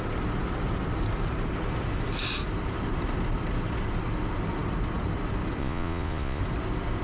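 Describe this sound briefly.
Steady engine and road noise heard from inside a moving vehicle's cabin.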